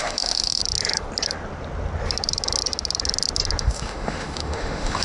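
Fly reel's click drag buzzing in bursts and ratcheting in rapid clicks as a hooked fish pulls line off and line is reeled back in. River water rushes low underneath.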